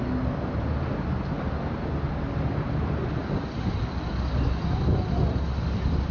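Steady road traffic noise: cars and buses running along the street beside the footpath.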